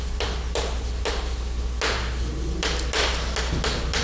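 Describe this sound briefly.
Chalk tapping against a chalkboard while handwriting.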